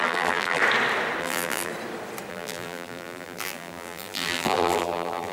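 Crowd noise fading away into a hushed hall, then a recurve bow shot about four seconds in: a sharp snap of the string on release, followed a moment later by the arrow striking the target.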